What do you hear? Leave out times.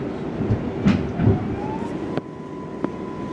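R142A subway train running on elevated track, heard from inside the car: a steady rumble of wheels on rail with a few sharp clacks.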